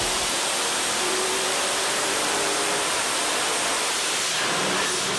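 Twin-turbocharged small-block V8 running hard on an engine dyno, revs climbing under load. It changes about four and a half seconds in, with a falling note as the pull ends.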